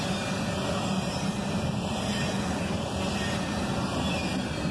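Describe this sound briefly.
Double-stack intermodal container freight train passing, its steel wheels rolling steadily on the rails.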